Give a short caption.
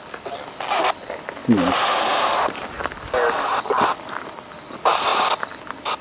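A cricket singing a steady, high pulsing trill, while short bursts of hissing static cut in and out several times, from a spirit-box device scanning for replies.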